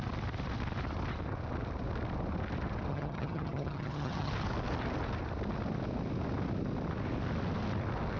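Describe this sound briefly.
A Baby Ace light aircraft's piston engine and propeller run steadily as it taxis. The sound is a loud, constant rough rumble, with wind buffeting the microphone.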